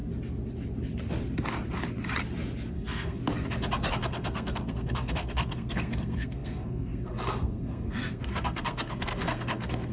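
A coin scraping the scratch-off coating from a paper lottery ticket in quick, rapid strokes, starting about a second in. There is one sharp click about three seconds in.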